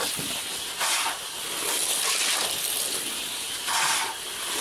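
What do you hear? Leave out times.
Matchbox Scorpion toy cars with rewound electric motors running on plastic track.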